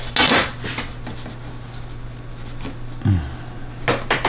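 Handling noises from a wooden yardstick and pen being worked over upholstery fabric on a table: a short scrape about half a second in, then a few quick clicks and taps near the end.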